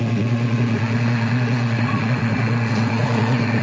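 Steady low hum with an even, soft hiss under it, as a gas stove burner burns beneath a pot.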